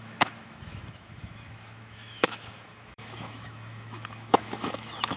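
Softball smacking into a catcher's leather mitt three times, about two seconds apart, the third catch followed by a few lighter knocks as she transfers the ball and throws.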